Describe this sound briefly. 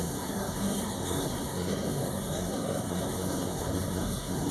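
Motorboat engine running steadily at about 30 mph while towing a tube, with a constant low hum over the rush of wind and water.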